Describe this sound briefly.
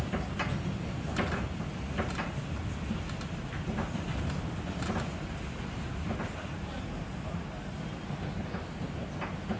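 R142 subway car running at speed, heard from inside the car.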